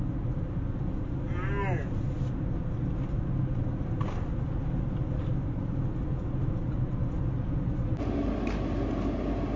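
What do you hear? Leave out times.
Steady low rumble of a car running, heard inside the cabin, with people's voices talking over it.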